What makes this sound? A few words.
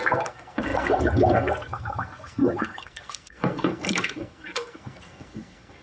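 liquid sloshing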